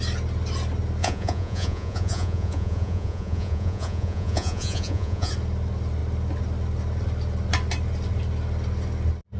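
A steel slotted spoon stirs and scrapes a thick masala and yogurt gravy in a kadhai, with a few sharp clinks of the spoon against the pan. Under it runs a steady low hum, and the sound drops out for a moment near the end.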